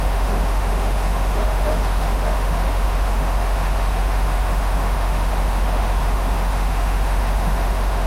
Heraklion Airport, Heraklion, Crete, parking lot for buss - lows of a bus
vacationer getting on coach buses. asking the drivers to which hotels they are going. people walking in front of the microphones, gating the high frequencies. interesting, human high pass filter. full low end coming from the bus engine